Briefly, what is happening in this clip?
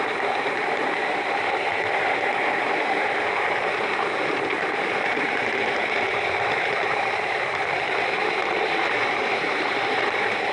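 HO scale model train running, heard close up from a car riding on it: a steady whirring hiss from the locomotive's motor and the wheels rolling on the rails.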